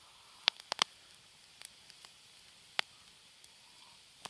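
Campfire of logs and green spruce branches crackling: a handful of sharp pops, two close together about a second in, over a faint hiss.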